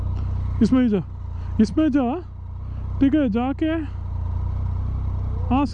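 Motorcycle engine idling steadily with a low, even tone, under a few short bursts of talk.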